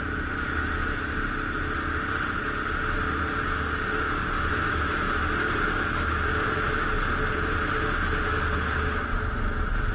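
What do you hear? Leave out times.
Kawasaki KLR dual-sport motorcycle's single-cylinder engine running at a steady cruising speed on a dirt track, with wind rush over a helmet-mounted camera.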